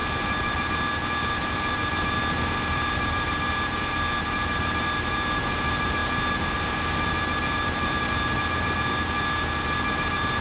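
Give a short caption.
Piper Cherokee's engine and propeller droning steadily in flight, heard in the cabin.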